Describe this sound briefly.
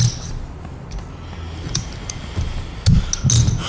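Casino chips clicking against each other as they are picked up and stacked by hand.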